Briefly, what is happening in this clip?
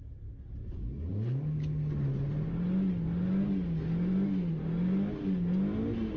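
Turbocharged 1.8T 20-valve four-cylinder engine of a Mk2 Golf GTI revved up and held at high revs.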